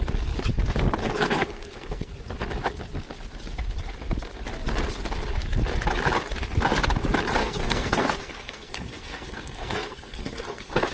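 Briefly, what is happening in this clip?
ProPain Ekano 2 CF mountain bike ridden down a rocky trail: tyres and frame clattering and knocking over rocks and slabs, with a heavy low rumble that swells and eases in waves.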